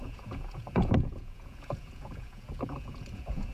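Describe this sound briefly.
Irregular hard knocks and thumps, about six loud ones among many smaller ones: a plastic kayak bumping against the hull of a fiberglass fishing boat, and the thump of a large kingfish being dragged over the gunwale onto the boat's deck.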